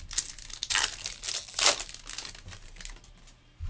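Foil trading-card pack wrapper being torn open and crinkled in the hands, loudest about one second and two seconds in. A soft low thump near the end.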